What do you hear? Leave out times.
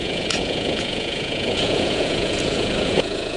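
A vehicle engine running steadily.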